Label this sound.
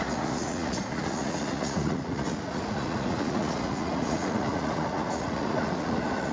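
freight train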